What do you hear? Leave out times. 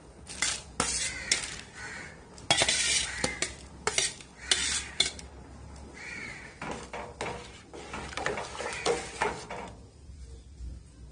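Steel spoon clinking and scraping against a steel plate and a steel pot as boiled banana-stem pieces are tipped into curd kadhi and stirred in, with many irregular sharp clinks.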